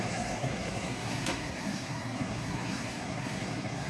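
Stone grinding mill running, its electric motor turning the millstone through a set of V-belts: a steady mechanical running noise, with one sharp click about one and a half seconds in.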